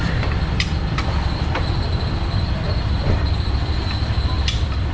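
Steady low machine rumble with a thin high whine, over which a few sharp metal clicks sound as a socket wrench tightens the bolts of a motorcycle's clutch cover.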